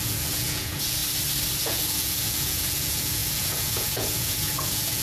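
Beef fillet and mushrooms sizzling in a frying pan as a red beer sauce reduces, with a couple of short knocks of metal tongs against the pan.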